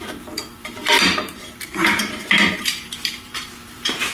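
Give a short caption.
Steel drum-brake shoes and return springs being worked off an MGB's rear brake backing plate with locking pliers, giving irregular metal clinks, clicks and clanks.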